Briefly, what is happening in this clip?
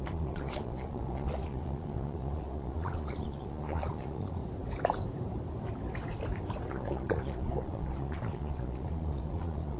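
Irregular splashing and gurgling of lake water at the shoreline as a hooked trout is landed from shore, over a steady low rumble.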